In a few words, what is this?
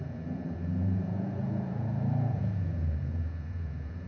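vehicle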